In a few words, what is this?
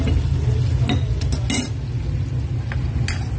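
frying onions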